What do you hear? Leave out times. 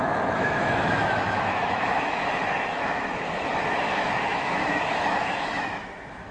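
A train passing on the main line.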